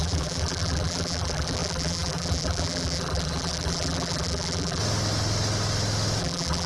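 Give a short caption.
1930 BSA 770 cc V-twin motorcycle engine running steadily while riding along at road speed.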